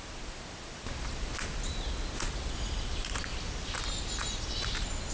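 Woodland birds chirping and whistling over a low outdoor hiss, with about five sharp clicks in among the calls; everything cuts off abruptly near the end.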